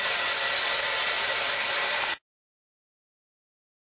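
Handheld hair dryer running steadily, a continuous rush of air with a thin steady whine, drying hair set in brush rollers. It cuts off suddenly a little over two seconds in.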